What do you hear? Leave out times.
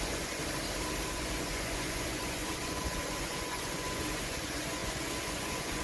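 Bus engine idling steadily: a low rumble with a faint steady whine over it.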